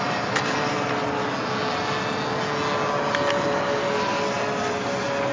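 RC aerobatic model plane's propeller droning steadily in flight, the pitch stepping slightly higher about halfway through.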